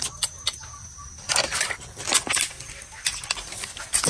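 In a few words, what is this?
rooster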